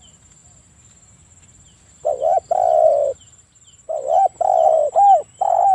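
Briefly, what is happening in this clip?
Spotted dove cooing in repeated bouts: runs of short coos that fall in pitch, several in quick succession.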